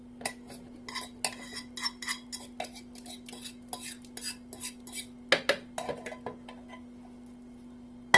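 Plastic blender jar and lid being handled and fitted on the base: a string of irregular clicks and knocks, with a louder knock about five and a half seconds in and the loudest near the end.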